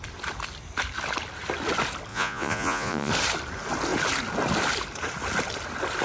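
Footsteps wading through shallow river water, with a splash and slosh at each irregular stride.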